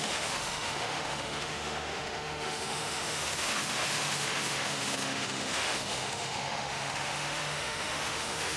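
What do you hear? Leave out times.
Motorcycle engine heard onboard at speed on a race track.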